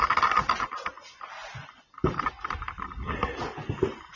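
Scuffing, scraping and a few sharp knocks of someone clambering over rock, with rustling close to the microphone. It comes in irregular bursts, with a short pause about halfway through.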